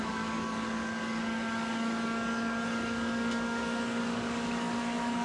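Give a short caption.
Racing car engine heard from inside the cockpit, pulling hard down a straight.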